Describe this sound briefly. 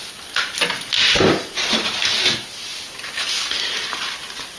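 Unboxing handling noise.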